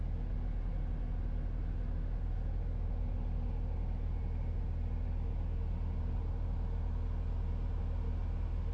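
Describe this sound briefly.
Steady low rumble of an Irish Rail intercity train running at speed, heard from inside the carriage.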